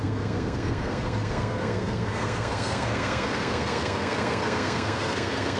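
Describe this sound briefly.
A pack of dirt-track stock cars running laps together, many engines at once. Their pitches rise and fall as cars pass and throttle on and off through the turns, in a loud, unbroken, steady din.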